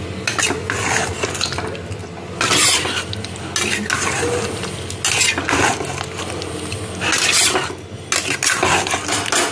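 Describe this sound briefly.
A cooking utensil clinking and scraping against a pan as potato curry is stirred: irregular knocks and scrapes, some much louder than others.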